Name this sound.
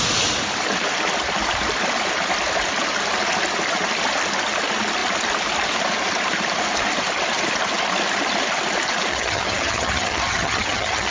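stream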